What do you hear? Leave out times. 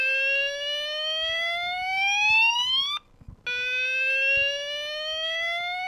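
ESP Banshee multi-tone fire alarm sounder sounding a slow whoop tone.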